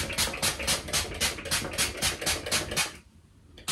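Detangling spray from a small pump spray bottle misting onto hair in quick, even squirts, about five a second. The squirts stop about three seconds in, with one more near the end.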